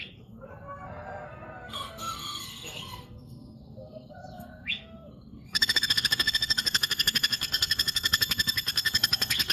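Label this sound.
woodpecker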